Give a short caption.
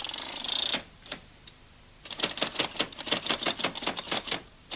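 Braille writer being typed on by hand. A few scattered key clicks come first.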